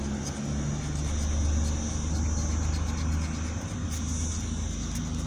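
Wind buffeting the microphone, a low rumble that swells about one and a half seconds in, over a coin scraping the scratch-off coating from a paper scratch card.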